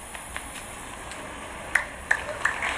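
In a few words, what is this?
applause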